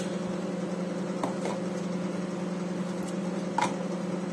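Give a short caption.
A steady low electrical hum with a few light, scattered taps and clicks of a plastic fork against a plastic microwave pot as a casserole is stirred.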